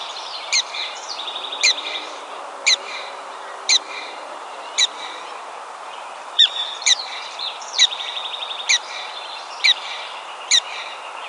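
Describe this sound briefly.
Black-tailed prairie dog barking over and over.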